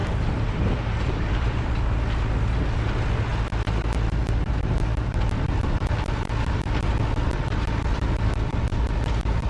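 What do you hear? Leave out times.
Tractor and New Holland Hayliner 317 small-square baler running steadily, picking up a hay windrow, as a loud continuous machinery clatter with a deep engine drone.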